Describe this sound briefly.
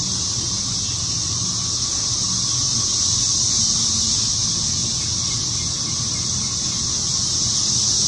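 Outdoor insect chorus.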